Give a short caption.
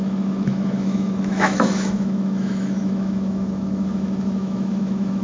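Steady low hum of room tone, one even pitch with faint overtones.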